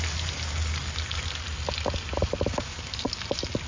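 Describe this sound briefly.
Rotisserie chicken and a cast iron pan of buttered potatoes sizzling in a kamado grill.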